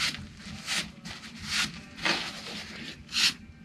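Camping gear being handled and packed: about six short, irregular rustling swishes, like fabric or bags being rubbed and stuffed.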